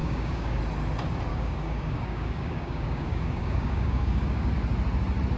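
Road vehicles passing slowly, with a steady low engine rumble that grows a little louder about three seconds in.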